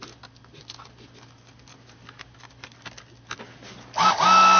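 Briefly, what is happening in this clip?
Heat gun blowing hot air onto a laptop's cracked touchscreen glass to soften its adhesive.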